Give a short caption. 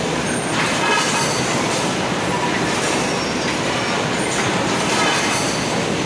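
Fish-net knotting machines running in a factory hall: a loud, steady, dense mechanical clatter.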